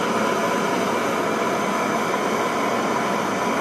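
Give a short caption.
Gas torch flame burning with a steady hiss, heating a gun frame and its filler pieces for silver soldering.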